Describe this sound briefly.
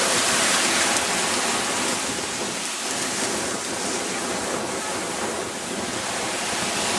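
Surf breaking and washing up a sandy beach.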